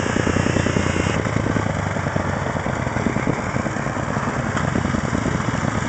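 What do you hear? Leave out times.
Two enduro dirt bikes, a Yamaha WR-F and a Husqvarna 610, single-cylinder four-stroke engines running at low revs with a rapid, even chugging beat as they roll downhill, growing louder as the bikes come closer.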